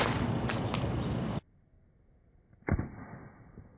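Outdoor background noise with a couple of short knocks. Then, after a cut, a single sharp impact about three seconds in: an iPhone 5s hitting the ground after being thrown.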